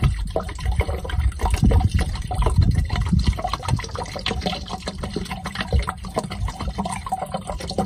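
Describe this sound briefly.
Vinegar pouring from an upturned plastic bottle into a large plastic jug.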